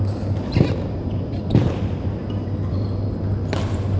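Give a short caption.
Badminton rackets striking a shuttlecock in a rally.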